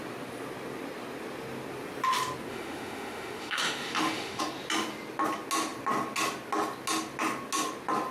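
Wooden spatula knocking and scraping against a non-stick kadai while stirring cashew nuts roasting in ghee, about three sharp knocks a second with a short metallic ring, starting about three and a half seconds in. A single clatter about one and a half seconds in as the cashews are tipped into the pan.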